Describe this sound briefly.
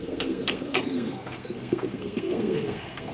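A flock of domestic racing pigeons cooing, many low, bending coos overlapping without a break.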